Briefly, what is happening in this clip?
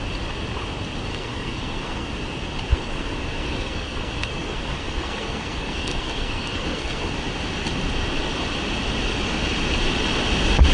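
Rushing river whitewater, growing louder as a kayak nears and runs a rapid.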